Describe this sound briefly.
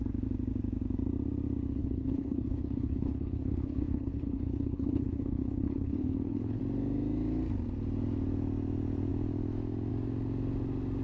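Motorcycle engine under way, recorded loud and close on a helmet-mounted GoPro microphone.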